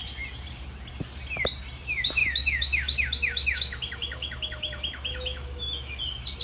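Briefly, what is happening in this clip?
Songbirds singing at dusk.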